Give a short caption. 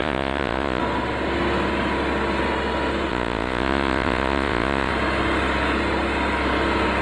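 Massey Ferguson 385 4x4 tractor's four-cylinder diesel engine running steadily under load as it drags a rear land-levelling blade through loose soil.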